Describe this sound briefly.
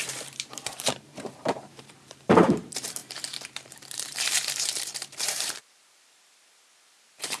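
Plastic card sleeves and wrapping crinkling and rustling as cards are handled, in irregular bursts.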